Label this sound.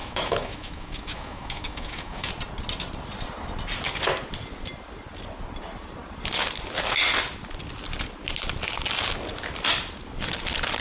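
packaging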